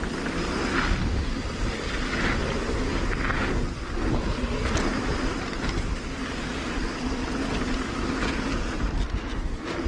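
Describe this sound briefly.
Mountain bike rolling fast down a packed-gravel flow trail.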